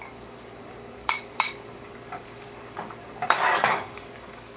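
Chopped onions going into a stainless frying pan of hot olive oil: two sharp clinks of the bowl against the pan about a second in, then a short noisy clatter a little past halfway as the onions are pushed around the pan with a wooden fork.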